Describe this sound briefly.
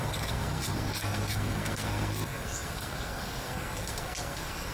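Small knife cutting through crisp green vegetable stems held in the hand, a run of short sharp clicks as each piece is cut off, with a few short bird chirps.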